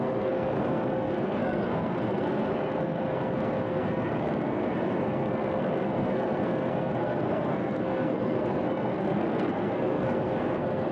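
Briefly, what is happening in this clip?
Airliner cabin noise in flight: a loud, steady rush of engine and air noise with a constant hum running through it.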